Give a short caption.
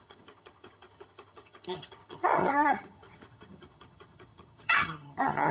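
Dogs at rough play.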